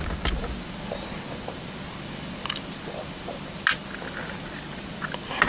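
Tweezers handling small lock pins from a lock cylinder's plug against a plastic pin tray: faint scattered clicks, with one sharp click about four seconds in and a few more near the end.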